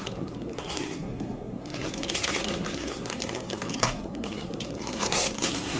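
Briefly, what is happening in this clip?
Thin plastic packaging crinkling in irregular bursts as it is handled and folded.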